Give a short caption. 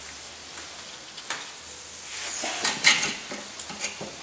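Car radiators with plastic tanks being handled on cardboard.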